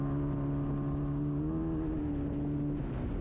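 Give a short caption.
Race car engine heard from on board at racing speed.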